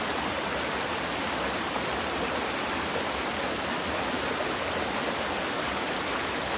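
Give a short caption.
Small waterfall cascading over boulders into a shallow stream pool, water rushing steadily and evenly.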